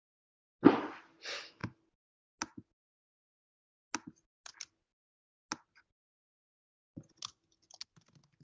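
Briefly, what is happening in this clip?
Computer keyboard and mouse clicks.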